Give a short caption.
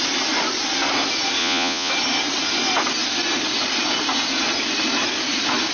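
Many large cowbells on the backs of sheepskin-clad Sardinian carnival masks clanging continuously as the dancers jump and sway, a steady dense jangle with no break.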